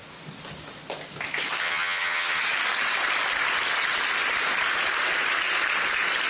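Audience applause breaks out suddenly about one and a half seconds in and carries on steadily, following a quieter hiss.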